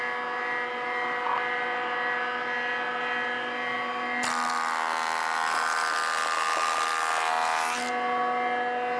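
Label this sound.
jointer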